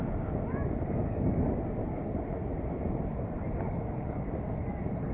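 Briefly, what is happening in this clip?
Wind rushing over the handlebar camera's microphone and tyre rumble from a BMX bike rolling along a paved path.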